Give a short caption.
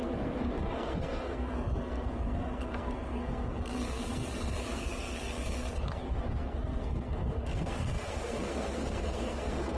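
Mountain bike rolling along a paved path: tyre rumble and wind buffeting the microphone, with the rear hub's freewheel ticking at times.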